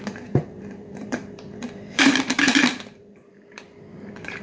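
Small objects rattling inside a plastic water bottle as it is tipped upside down and shaken to get them out through the narrow neck: light clicks, then a dense burst of clattering a little under a second long, about two seconds in.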